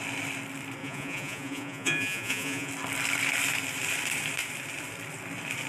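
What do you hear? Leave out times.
Rice paper rolls frying in hot oil in a steel kadai: a steady sizzle that swells now and then, with the occasional scrape and tap of a steel spatula against the pan.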